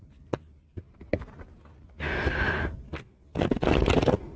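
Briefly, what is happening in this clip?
Tarot cards being shuffled by hand: scattered single clicks.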